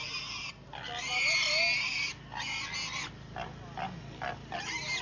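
A pig squealing in repeated shrill screams while it is handled in a tied sack. The longest scream lasts about a second and a half.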